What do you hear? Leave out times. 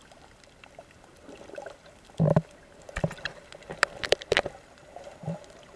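Underwater sound heard through a camera's waterproof housing: a muffled, steady hum.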